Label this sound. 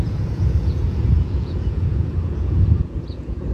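engine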